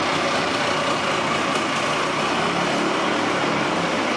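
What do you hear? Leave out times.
Small gasoline engine of a Par Car utility golf cart running steadily as the cart drives.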